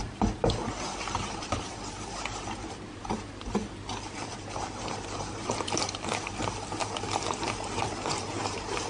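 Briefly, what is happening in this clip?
Wire whisk beating eggs, flour and melted butter into crêpe batter in a stainless steel bowl: wet stirring with the wires scraping and clicking against the metal.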